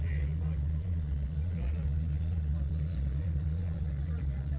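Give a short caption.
Ford Fairlane convertible's engine running steadily at idle, a deep even hum.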